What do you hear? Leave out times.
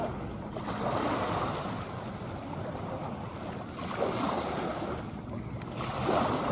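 Jet engine noise from a departing Scoot Airbus A320-232 with IAE V2500 engines as it climbs away.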